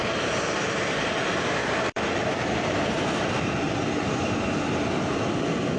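Boeing 737-800's CFM56 jet engines running at taxi power, a steady dense rushing hum. The sound cuts out for an instant about two seconds in.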